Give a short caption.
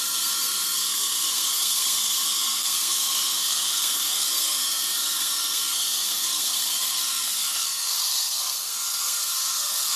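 Water-cooled diamond blade of a bridge saw grinding steadily through a granite slab: a steady high hiss with a faint whine.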